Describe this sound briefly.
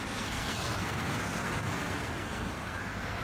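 Sea waves washing on the shore in a steady rush, with wind on the microphone.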